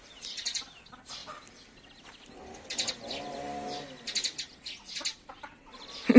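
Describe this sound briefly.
Domestic hens clucking in short, scattered calls as they come out into the yard.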